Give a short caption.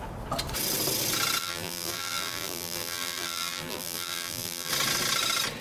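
Hand sanding a 1095 steel knife blade with a sanding block, abrasive rubbing back and forth over the steel.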